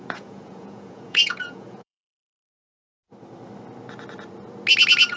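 Indian ringneck parakeet giving short, high calls: a small one, a loud one about one and a half seconds in, then a quick run of several loud calls near the end. A faint steady room hum lies underneath, cut by about a second of dead silence midway.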